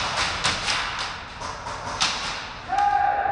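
Airsoft gunfire: a quick, irregular run of sharp cracks and thuds from shots and BB hits. About two and a half seconds in, a loud steady held tone starts and carries on.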